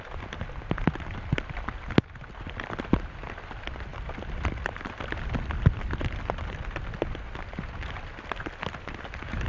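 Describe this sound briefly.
Steady rain falling.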